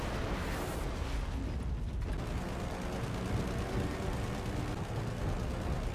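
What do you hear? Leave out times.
Dense, continuous rumble of anti-aircraft gunfire and flak explosions around a diving Mitsubishi Zero, with no single blast standing out.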